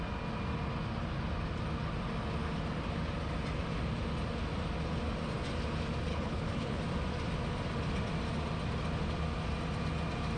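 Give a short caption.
John Deere S670 combine running under load as it cuts black beans and drives past: a loud, steady engine drone with a steady whine above it.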